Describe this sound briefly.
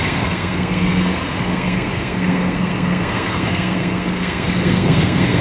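Tropical-storm wind and rain heard through a closed, rain-spattered window, with a steady low hum underneath.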